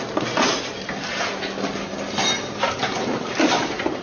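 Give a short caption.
Hand tools and metal engine parts clinking and knocking repeatedly at irregular intervals, the sound of work in a car's engine bay during engine removal.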